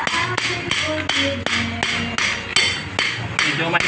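Steady metal hammering, sharp even blows at about three a second.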